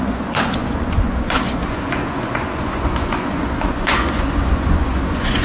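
Handling sounds while a boxed bicycle is unpacked: a few sharp clicks and knocks at irregular intervals, over a steady low hum.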